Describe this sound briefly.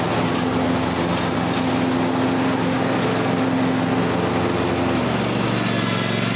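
Engine of a Cub Cadet Ultima ZTX zero-turn mower running steadily as it is driven across grass.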